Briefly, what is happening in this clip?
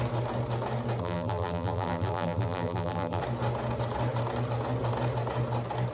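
Electric sewing machine running steadily at a constant speed, its needle mechanism producing an even, rapid hum.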